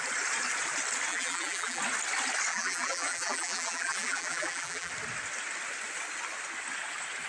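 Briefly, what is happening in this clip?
River rapids.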